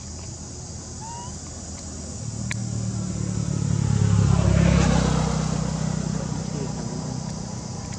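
A motor vehicle passing by, building to loudest about four and a half seconds in and then fading, over a steady high drone of insects.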